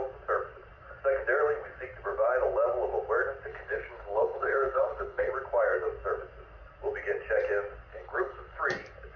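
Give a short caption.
A net control operator's voice received over the AnyTone 578 two-way radio: thin, narrowband speech from the radio's speaker, coming in phrases with short pauses.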